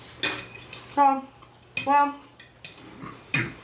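Metal forks clinking and scraping against glass dinner plates as two people eat, in a few short sharp clicks with the loudest at the very start.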